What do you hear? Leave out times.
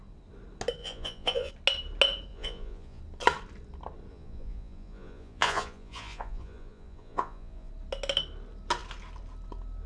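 Steel spoon clinking and scraping against a steel plate and a glass jar as chunky pickle is spooned into the jar: irregular sharp clinks, some ringing briefly.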